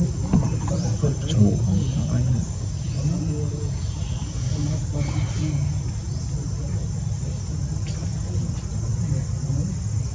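Steady high-pitched drone of insects.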